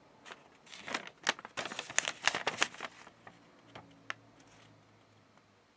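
Folded paper instruction sheet crinkling and rustling as it is handled and turned, a burst of sharp crackles from about half a second in to nearly four, then a couple of faint ticks.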